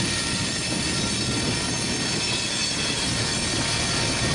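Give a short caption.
Coal train's freight cars rolling past: a steady rolling noise of steel wheels on rail, with high-pitched squealing from the wheels held throughout.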